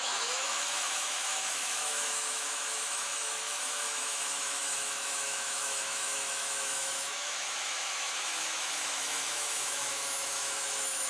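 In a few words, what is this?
grinder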